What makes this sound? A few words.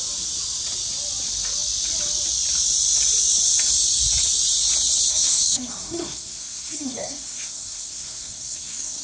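cicada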